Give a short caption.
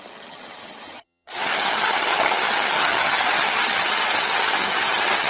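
Water falling over a stone wall in a small garden waterfall, a steady rushing splash.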